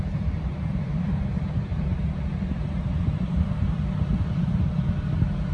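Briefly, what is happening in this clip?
Low, steady rumble of distant city traffic heard from high above the streets.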